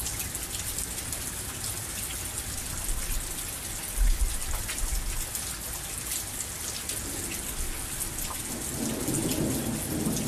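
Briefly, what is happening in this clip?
Heavy rain falling steadily, a dense hiss with the patter of individual drops.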